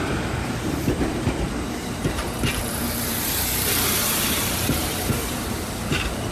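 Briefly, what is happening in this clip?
JR Kyushu 787 series electric express train departing, its cars rolling past close by with wheels clicking over rail joints amid a steady rumble.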